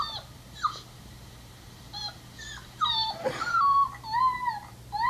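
Dog whimpering: a run of short, high, falling whines, then longer drawn-out whines in the second half.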